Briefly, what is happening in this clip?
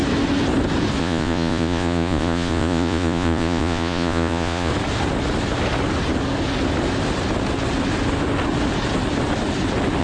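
Snowmobile engine accelerating.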